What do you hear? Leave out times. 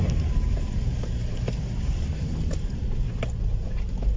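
A vehicle's engine running low and steady while it moves over rough ground, with scattered knocks and rattles.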